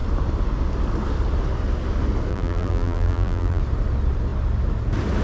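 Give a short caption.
Sea surf washing over coastal rocks, with wind buffeting the microphone in a heavy low rumble.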